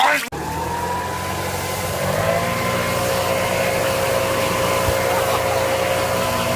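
Leaf blower running steadily at full speed: a steady engine note with a high steady whine and a rush of air, cutting in suddenly about half a second in.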